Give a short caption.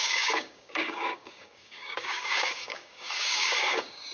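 Long, thin wooden rolling pin wrapped in thin dough, rolled back and forth under the palms on a floured wooden board: a rasping rub in two long swelling strokes, with a couple of sharp knocks.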